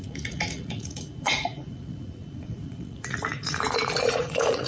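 Hand sanitizer mixture of rubbing alcohol and aloe vera gel being squeezed from a turkey baster into a small travel bottle. A faint click or two come first, then from about three seconds in a run of faint, uneven squirting sounds as the liquid goes in.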